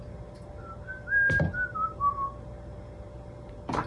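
A man whistling a short tune of about six notes, rising and then stepping down in pitch. A sharp knock comes about halfway through and is the loudest sound, and a click follows near the end.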